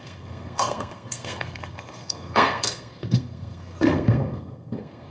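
Utensils clinking and clattering against a metal pan of pie filling on the stove, several short sharp knocks, then a lid set down on the pan with a couple of clanks about four seconds in.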